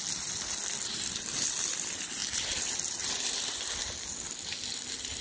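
Garden hose jet spraying water onto soil and plants: a steady hiss and splatter.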